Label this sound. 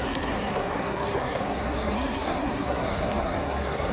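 bird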